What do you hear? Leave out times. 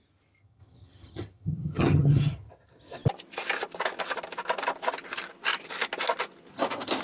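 Handling noise of wooden board pieces: knocks, taps and scraping as they are picked up, shifted and set down on a workbench.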